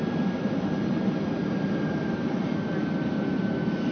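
Steady cabin noise inside a Boeing jet airliner descending on approach: an even rumble with a thin, high whine that slowly falls in pitch.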